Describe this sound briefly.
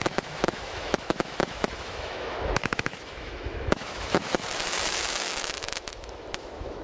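A 2Fireworks 'Shenyang' 40-shot, 500-gram firework cake firing: a rapid, irregular string of sharp shots and bursts over continuous crackle.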